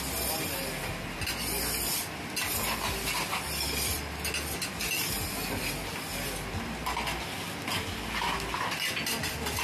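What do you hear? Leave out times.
Metal spatulas clacking and scraping on a steel okonomiyaki griddle, with irregular sharp clinks over a steady sizzle of cabbage and pork frying on the hot plate.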